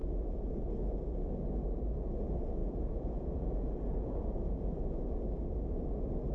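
Steady low rumble of a Mazda MX-5 RF cruising on the road, heard from inside the cabin: tyre roar and engine noise together.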